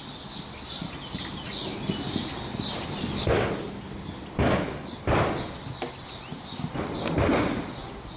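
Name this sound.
thump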